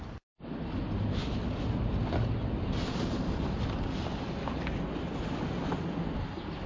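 Wind buffeting an outdoor microphone, a steady low rumble, with a few scattered light clicks and crunches. The sound drops out for a moment about half a second in.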